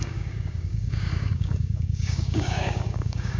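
Polaris RZR 1000 side-by-side's engine running at low revs, a steady low rumble.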